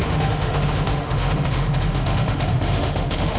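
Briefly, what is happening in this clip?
De Tomaso Pantera's Ford V8 through straight-through exhausts.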